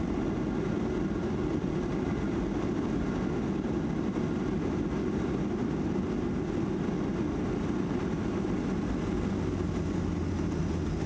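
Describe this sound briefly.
Cabin noise of a Boeing 737-800 on the ground after landing: a steady, deep rumble from its CFM56-7B turbofan engines and the airframe.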